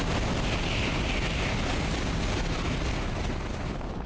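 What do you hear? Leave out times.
N700-series Shinkansen passing through the station at high speed without stopping: a loud rush of air and wheel-on-rail noise, with wind buffeting the microphone.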